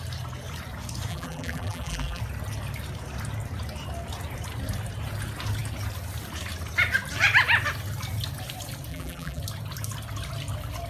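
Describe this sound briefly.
Small Brussels Griffon dogs play-fighting, giving a few short high yips over a steady low background hum.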